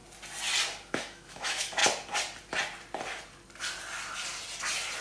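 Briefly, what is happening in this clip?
Buttercream being stirred in a plastic mixing bowl: the utensil knocks irregularly against the bowl, about a dozen times.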